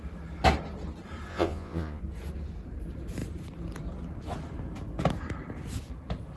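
Footsteps on a wooden plank walkway, about one step a second at first, then lighter steps, over a low steady hum.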